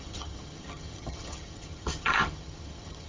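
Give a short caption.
Sparse, sharp clicks and knocks of hand tools against metal fittings on a motorcycle, about six in all and irregularly spaced.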